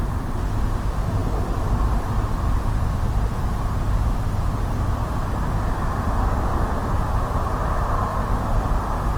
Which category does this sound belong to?
Soundscapes > Nature